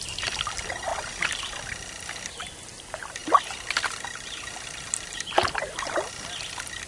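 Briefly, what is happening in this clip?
Kayak paddle strokes in lake water.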